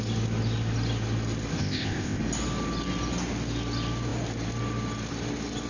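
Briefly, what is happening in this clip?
An engine running steadily.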